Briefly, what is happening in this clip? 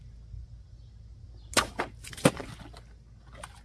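Out-the-front automatic knives slashing and stabbing medium plastic bottles, heard as sharp cracks and snaps at irregular intervals.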